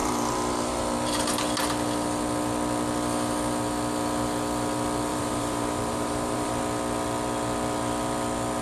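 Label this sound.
coffee machine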